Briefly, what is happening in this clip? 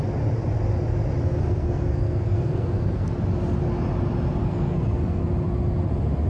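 Onboard blower dryers of a Ryko Monarch II touch-free rollover car wash running.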